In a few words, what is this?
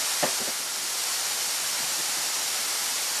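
hiss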